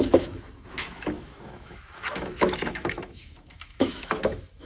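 Plastic parts of a roof vent fan and their wiring being handled and lifted: a string of irregular light knocks and clatters with rustling between them.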